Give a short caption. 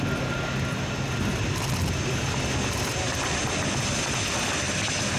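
Airbus A400M's four turboprop engines with eight-bladed propellers running as the aircraft rolls along the runway: a steady, loud engine and propeller noise.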